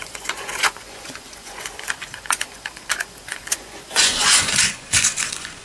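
Light plastic clicks and taps as parts of a plastic model V8 engine kit are handled and fitted, with a louder clatter of small screws in a plastic tub about three and a half seconds in.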